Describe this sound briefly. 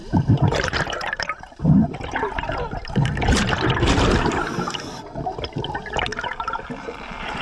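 Underwater sound of a scuba diver breathing through the regulator.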